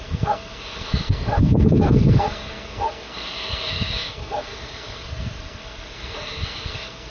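A dog barking in a short run of rough barks about one and a half seconds in, with a few fainter ones after; it doesn't sound very friendly.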